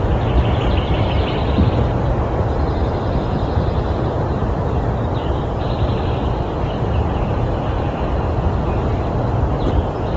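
Swamp woodland ambience: a steady low rumble with faint, high trilling calls that come and go a few times, and a soft bump just after the start.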